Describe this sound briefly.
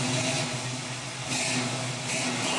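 1977 Chevrolet Camaro's engine running at idle through its new exhaust, with a few short throttle blips.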